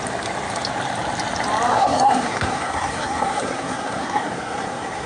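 Hot oil sizzling and bubbling steadily in a pot of frying cassava, with one sharp click about two and a half seconds in.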